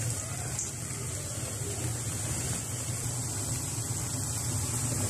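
Steady hiss of thick pumpkin halwa cooking in ghee in a steel pan, over a low steady hum.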